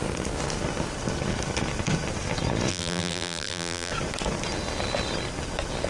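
A fire crackling: irregular sharp pops and snaps of varied strength over a steady hiss, with several louder pops a second or so apart near the middle.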